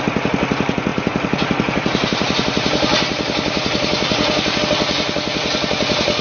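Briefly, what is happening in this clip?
Large circular saw bench ripping waru wood into roof battens: the saw runs steadily with a constant hum, and its hiss grows each time a plank is fed through the blade, about four cuts, easing between passes as the blade spins free.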